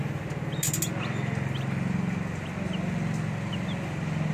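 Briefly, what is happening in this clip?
Baby chicks peeping with short, high chirps at scattered moments over a steady low hum.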